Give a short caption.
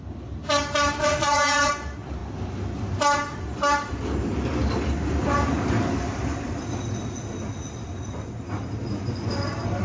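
Diesel locomotive horn.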